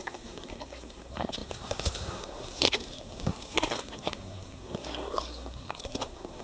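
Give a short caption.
Close-mic biting and chewing of a chicken shawarma wrapped in lavash.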